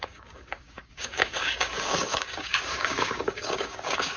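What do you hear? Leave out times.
Sheet of paper rustling and creasing as it is folded into thirds by hand and pressed flat, in faint irregular rustles.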